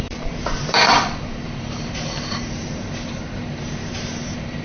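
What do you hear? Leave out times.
Metal spoon clinking and scraping against a glass mixing bowl while a thick cream-and-biscuit dessert mixture is stirred and scooped. There are several separate clinks.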